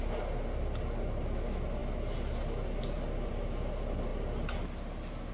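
Steady mechanical hum and hiss in a room, with a few faint clicks; the hum eases slightly near the end.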